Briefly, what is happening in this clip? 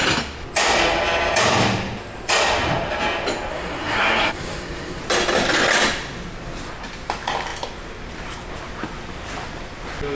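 Metal clanks and knocks from tools and mounting brackets as a rooftop tent is fitted to a car's roof rack.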